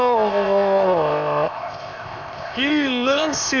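A male football commentator's voice: one long drawn-out shout whose pitch falls steadily for about a second and a half. After a short lull, excited commentary comes in near the end.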